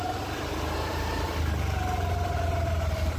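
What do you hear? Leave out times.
Motorbike engine running as it rides slowly, with a steady low rumble and a faint wavering whine.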